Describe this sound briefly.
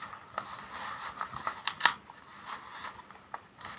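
Hands squeezing and kneading stiff, crumbly maida-and-ghee mathri dough in a steel bowl: faint, irregular crunching and scraping.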